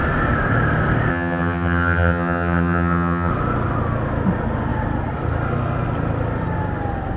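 Motorcycle engine running on the move, with a high whine that slowly falls in pitch as the bike slows.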